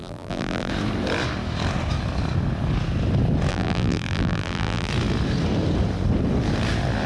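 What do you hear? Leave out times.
Enduro motorcycle engines revving hard, the pitch rising and falling over and over as the throttle is worked under load on a climb.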